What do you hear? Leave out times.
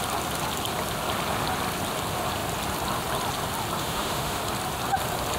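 A flock of Canada geese dabbling and feeding on the water, making a steady soft wash of small splashes and ticks.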